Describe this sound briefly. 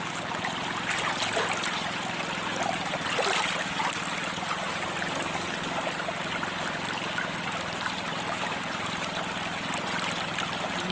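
Shallow, rocky river flowing steadily, a constant rushing of water over the stones.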